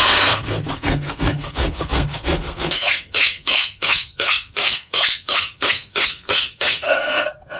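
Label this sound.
knife chopping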